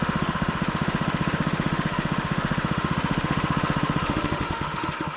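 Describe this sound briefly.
DuroMax 7 hp single-cylinder gas engine on a bandsaw mill running.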